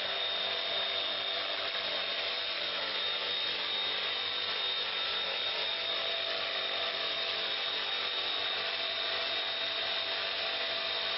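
Electric motor and rotor of a radio-controlled Bell UH-1 Huey model helicopter running steadily, a high, even motor whine over the whir of the blades.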